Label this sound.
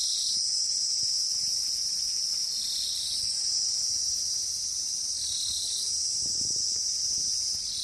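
cricket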